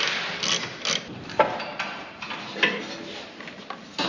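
Hand tools clicking and clinking on a car's brake-line fittings at the wheel: a handful of sharp metallic clicks, irregularly spaced, over steady workshop noise.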